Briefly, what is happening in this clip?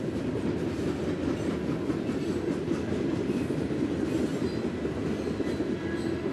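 Freight train of tank cars, gondolas and covered hoppers rolling past at speed: a steady rumble of steel wheels on rail, with a quick run of clicks as the wheels pass over rail joints.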